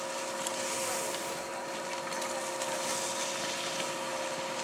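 Surface ski lift machinery running with a steady hum of several fixed tones, with a few faint clicks.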